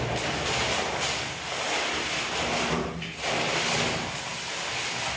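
Yellow millet seed pouring out of a 20 kg sack onto a tiled floor, a steady rushing hiss of grain that starts suddenly, with a brief dip about three seconds in.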